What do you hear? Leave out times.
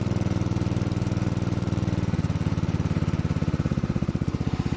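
A Tiger GX200 small single-cylinder four-stroke petrol engine runs steadily at working speed, driving a water pump under load, with the water jet from the pump outlet splashing onto the ground.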